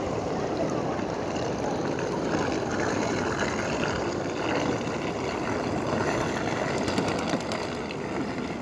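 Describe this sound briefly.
Steady rushing splash of a fountain's water, with a few light clicks late on.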